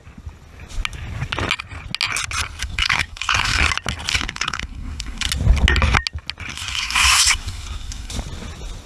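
Branches and leaves scraping and brushing past while forcing a way through dense brush, with twigs crackling and snapping in irregular bursts. A longer, louder scrape comes about three-quarters of the way through.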